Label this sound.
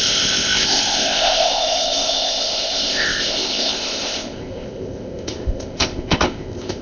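water tap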